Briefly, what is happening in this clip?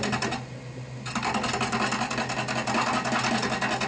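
Turning gouge cutting a spinning black walnut blank on a Laguna Revo 15|24 wood lathe.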